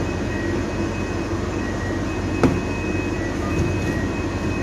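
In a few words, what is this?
pepper mill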